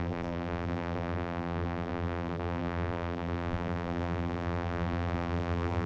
Berlin, Leibzigerstrasse, Deutschland - Stadtambi, Mitternacht
Auf dem Balkon. 23. Stockwerk.
Berlin, Germany, 8 June